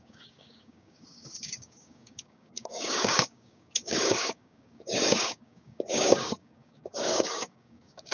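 Shrink-wrapped trading-card boxes sliding and rubbing against each other as they are pulled from a stack and restacked: a series of about six scraping swishes, roughly one a second.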